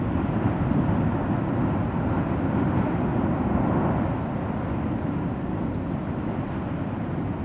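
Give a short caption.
Benbow's active lava lake boiling violently and throwing up lava fountains: a steady, loud, low rumble.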